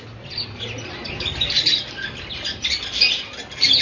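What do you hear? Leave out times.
Pet parrots giving short chirps and clicks, with occasional squawks, on and off.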